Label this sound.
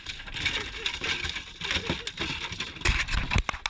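knocking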